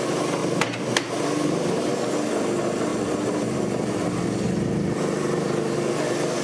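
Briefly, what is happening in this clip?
Electric dough-sheeting machine's motor and rollers running with a steady hum, with a few sharp clicks and knocks of dough and hands being worked.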